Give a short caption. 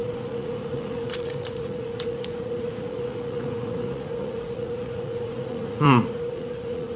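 Steady, even hum of a household appliance running in the background, holding one unchanging tone.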